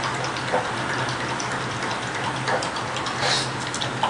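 A few faint clicks of plastic magnetic letters being handled against a refrigerator door, over a steady low hum.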